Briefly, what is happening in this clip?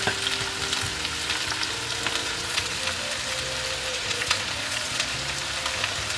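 Chopped Chinese chives dropping into hot oil in a sauté pan and sizzling.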